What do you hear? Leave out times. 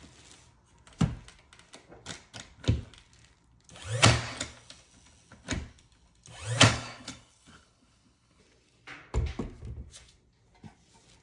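Cordless 20V brad nailer driving brads into a wooden picture frame.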